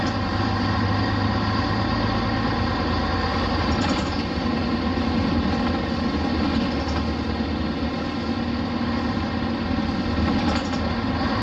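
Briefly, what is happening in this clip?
Hino Blue Ribbon RC monocoque bus's diesel engine running steadily, heard from inside the passenger cabin, with a few light knocks over the engine note.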